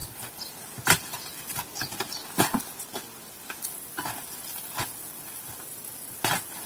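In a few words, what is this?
brush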